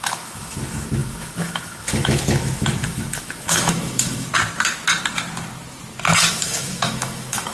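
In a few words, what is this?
handling noise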